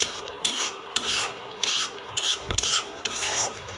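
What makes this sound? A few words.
spatula stirring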